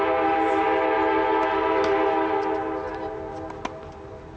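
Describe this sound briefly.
Train horn sounding in four steady blasts, long, long, short, long, the pattern of a railroad grade-crossing signal.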